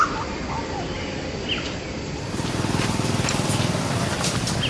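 Outdoor background noise: a steady low rumble that grows louder about halfway through, with a few short high chirping calls and faint clicks over it.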